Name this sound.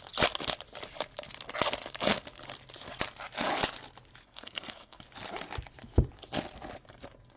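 card pack wrapper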